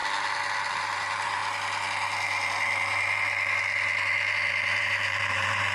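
Electric drill's brushed commutator motor and gearbox running under heavy load, its chuck held back by a gloved hand. The closed-loop speed controller with a tachometer sensor keeps the spindle turning at the set speed, so the motor draws ever more power instead of slowing. A steady low hum under a whir grows louder about two and a half seconds in.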